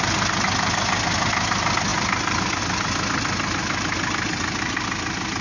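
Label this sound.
tractor engine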